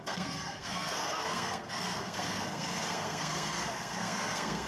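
Cordless drill driving a self-drilling screw into galvanized steel, the motor speed rising and falling over and over as the trigger is pulsed under steady pressure.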